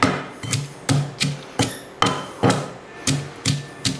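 Wooden pestle pounding garlic, chilies and coriander in a stone mortar: a steady run of short knocks, about two and a half a second, stopping just before the end.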